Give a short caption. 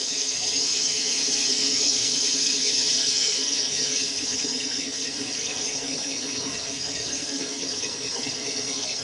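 Cylinder boring machine cutting an engine-block cylinder bore.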